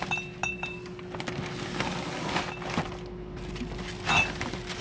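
Plastic shopping bags rustling and crinkling as they are handled, with scattered light knocks from the bottles and packets inside. A steady low hum runs underneath.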